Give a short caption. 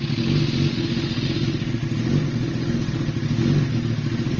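Kawasaki ZX-10R's inline-four engine idling steadily through an Akrapovic titanium slip-on silencer, an even exhaust note with no revving.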